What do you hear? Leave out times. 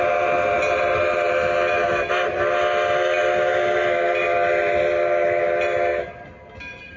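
Steam locomotive 'Edison' approaching and passing with its passenger train, its exhaust chuffing louder as it nears.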